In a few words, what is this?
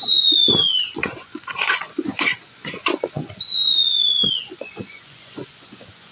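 bird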